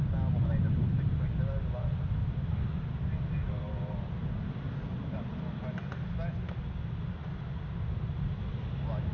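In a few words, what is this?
jet engine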